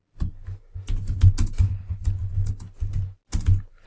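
Typing on a computer keyboard: a fast, uneven run of keystrokes starting about half a second in.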